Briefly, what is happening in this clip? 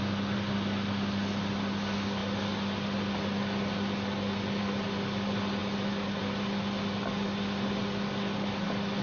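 Two Siemens Siwamat front-loading washing machines, an IQ 716 and a 7163, running side by side: a steady low hum over an even, unchanging wash of machine noise.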